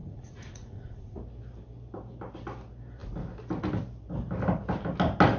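Hand screwdriver driving a small screw into the plastic end cap of a roller window shade, with the clicks and scrapes of the cap being handled. Faint at first, then busier from about halfway, with the loudest click just before the end.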